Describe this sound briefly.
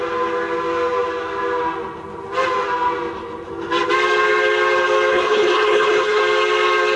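Steam locomotive chime whistle blowing long steady blasts, several notes sounding together, each sagging slightly in pitch as it cuts off. There are three blasts.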